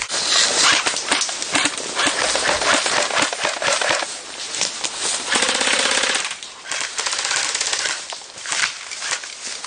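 Airsoft guns firing in rapid bursts: a fast, dense clatter of shots, with one longer continuous burst about six seconds in.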